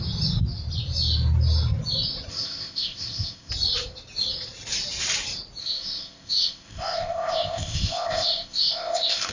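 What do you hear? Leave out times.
Birds chirping in quick, high notes.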